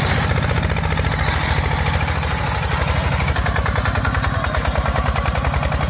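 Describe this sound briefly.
Power tiller's single-cylinder diesel engine running as it drives its loaded trolley through mud.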